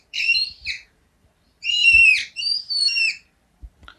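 Whiteboard marker squeaking across the board as a square is drawn, in about four high-pitched squeaks, one per stroke.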